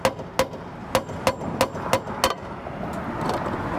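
Hammer driving a nail through a concrete S-shaped rake tile into the wooden rake board: quick, even strikes, about three a second, that stop about two and a half seconds in.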